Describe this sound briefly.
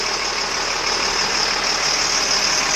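Diesel engine of an M1088 military tractor truck idling steadily, with a steady hiss over it.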